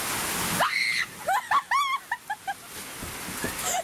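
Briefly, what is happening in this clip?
Heavy rain pouring steadily.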